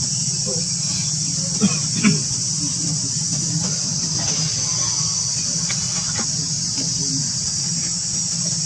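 Steady high-pitched insect chorus, with two short, louder sounds close together about one and a half and two seconds in.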